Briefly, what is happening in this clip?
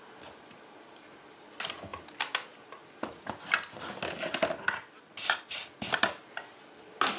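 Small metal tools and wires being handled on a workbench.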